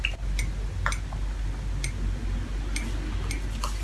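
A person drinking coffee from a mug: sips and swallows heard as short clicks at irregular intervals, over a steady low hum.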